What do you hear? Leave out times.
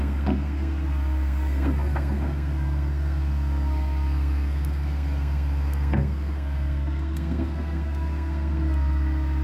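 JCB JS130 tracked excavator's diesel engine running steadily while the arm, bucket and swing are worked, with a higher hydraulic whine coming and going.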